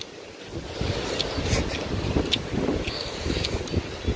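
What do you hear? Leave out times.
Wind buffeting the phone's microphone in gusts.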